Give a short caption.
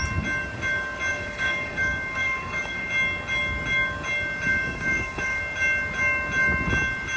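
Railroad crossing warning bells ringing steadily and pulsing as the crossing activates and the gate arms lower.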